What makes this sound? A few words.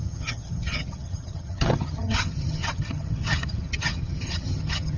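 scraping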